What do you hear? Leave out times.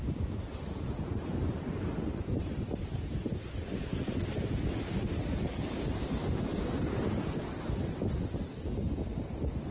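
Wind buffeting the microphone in uneven gusts, over the hiss of ocean surf breaking and washing up the beach, swelling and easing with each wave.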